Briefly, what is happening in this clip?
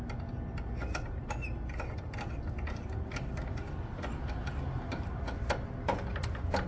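Irregular small clicks and ticks of a screwdriver turning a terminal screw on a disconnect switch's line-side lug, tightening a wire down.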